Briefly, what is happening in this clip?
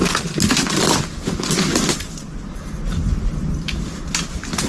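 Scattered rustling and light clicks of handling and movement.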